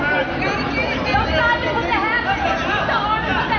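Many voices talking over one another in a gym: the indistinct chatter of spectators around a wrestling mat.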